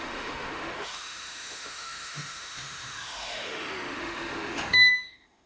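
Eufy robot vacuum running, its motors winding down with a falling whine, then one short high beep about five seconds in as it settles onto its charging dock, after which its sound stops.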